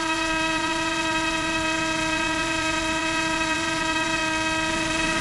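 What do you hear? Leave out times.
The electric motor and propeller of an AXN Floater RC plane run at steady throttle: a constant high whine with even overtones over a rush of air noise, heard from the onboard camera.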